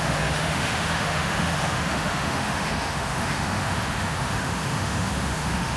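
Steady outdoor background noise with a low rumble of distant road traffic, and faint short bird chirps scattered through it.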